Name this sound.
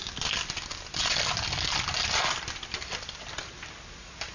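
card pack wrapper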